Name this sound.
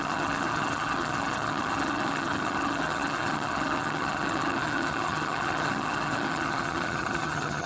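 embroidery machine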